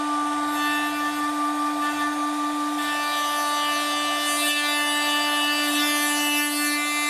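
1.5 kW air-cooled CNC router spindle running at a steady, constant-pitched whine while a spoilboard surfacing bit skims a shallow pass across plywood, with the hiss of the cut underneath. It is a tramming test pass to check that the spindle is square to the table.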